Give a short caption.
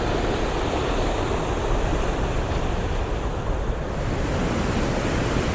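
Lower Düden Waterfall, the Düden River pouring over a sea cliff: a loud, steady, powerful rush of falling water.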